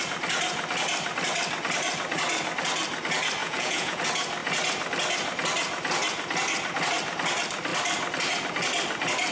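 Patent model of a tandem double-acting gas engine, built like a Snow oilfield engine, running steadily with an even, rhythmic mechanical clatter.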